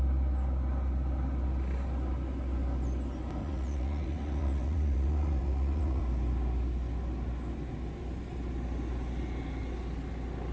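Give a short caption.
Engines of a propeller transport airplane flying overhead: a deep rumble with a steady droning hum over it, growing fainter as the plane moves away.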